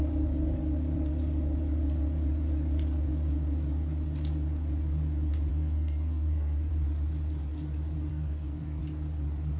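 A deep, steady rumbling drone of a few held low tones, with faint scattered clicks above it.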